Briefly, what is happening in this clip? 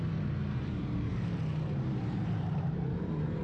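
A pack of dirt-track Sportsman modified race cars running hard around the oval. Several engines overlap, their pitch rising and falling as they go through the corners and down the straights.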